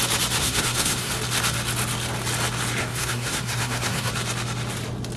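A paper towel rubbed briskly back and forth over a handful of fresh lemongrass blades, a quick steady scrubbing rustle that eases off near the end. The blades are being bruised to release their oils before they go into a jar of oil to infuse.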